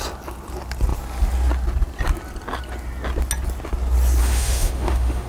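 Close-miked eating sounds: chewing and mouth clicks from a lettuce wrap of grilled pork belly. Underneath is a low wind rumble on the microphone that swells several times and is the loudest part.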